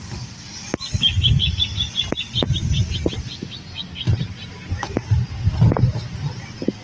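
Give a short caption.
Scattered sharp clicks and low bumps of handling noise as the camera moves close over dry grass.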